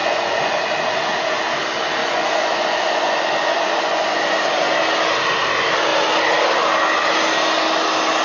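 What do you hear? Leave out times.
Hair dryer switching on and running loud and steady, a rush of air with a steady motor hum, blowing wet acrylic pour paint out across a canvas.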